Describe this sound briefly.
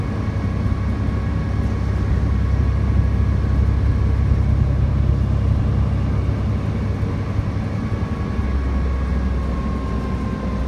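A city bus under way: a steady engine rumble with a transmission whine. The whine rises slightly.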